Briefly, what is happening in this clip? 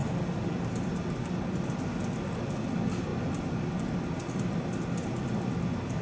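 Steady murmur of many people talking at once around the tables of a classroom, with no single voice standing out, and light clicks and rustles of pens and paper throughout.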